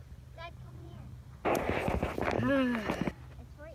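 Cucumber vines and their large leaves rustling and crackling as a big cucumber is cut and pulled free, a loud burst of about a second and a half starting partway through.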